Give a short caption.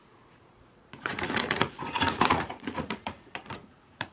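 Dry dog kibble rattling against a stainless steel bowl as the bowl is scooped through a large bag of food, with the bag rustling.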